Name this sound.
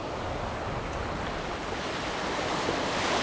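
ocean waves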